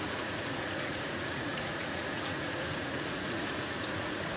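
Sliced tomatoes and onions frying in a pan, a steady, even sizzle.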